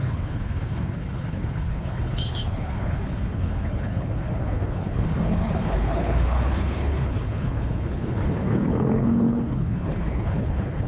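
Yamaha XT250 Serow's single-cylinder engine running in traffic, heard from the bike over road and wind noise, with the revs rising twice as it speeds up. A short high beep sounds about two and a half seconds in.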